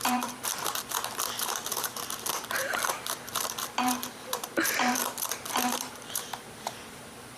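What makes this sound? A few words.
keyboard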